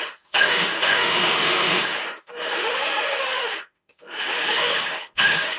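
Electric food processor pulsed on and off, its motor running in runs of about one to two seconds with short stops between, chopping a wet vegetable mixture.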